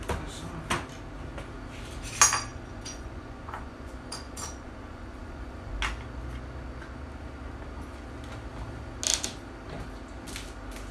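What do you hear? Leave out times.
Scattered clicks, clinks and knocks of hard plastic parts and small tools being handled and set down while a replica pulse rifle is taken apart.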